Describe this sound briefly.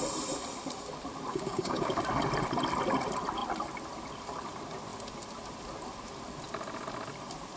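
Scuba diver breathing through a regulator underwater: a short high hiss on each inhale.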